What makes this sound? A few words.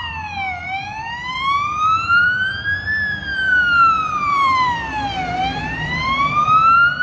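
fire engine siren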